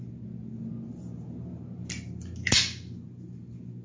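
Cold Steel Ti-Lite 6 folding knife being handled: brief soft rustling, then a single sharp click a little under two and a half seconds in.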